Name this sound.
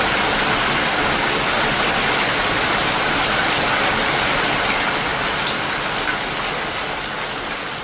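rain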